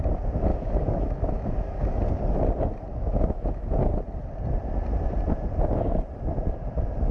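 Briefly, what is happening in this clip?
Wind buffeting the microphone of a motorcycle-mounted camera riding on a flatbed tow truck at highway speed, over the truck's steady road noise.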